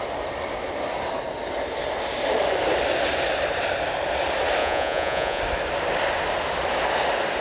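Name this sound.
jet aircraft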